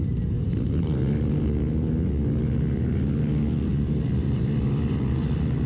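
Quad bike (ATV) engine idling steadily.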